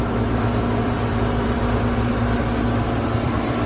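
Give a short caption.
Steady machine hum of room equipment such as an air-conditioning unit, with a constant low tone and an even hiss that does not change.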